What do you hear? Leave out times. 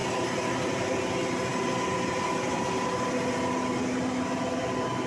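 Sugar-mill machinery running, a spinning vertical-shaft sugar centrifugal the nearest: a steady, even machine hum with a few held tones and no change in level.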